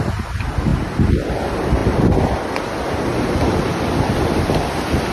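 Wind buffeting the microphone in uneven gusts over the steady rush of sea surf breaking against rocks.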